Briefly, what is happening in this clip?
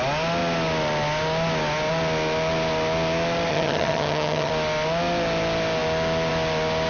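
Stihl 08 two-stroke chainsaw running at full throttle, cutting through wood with a somewhat blunt chain.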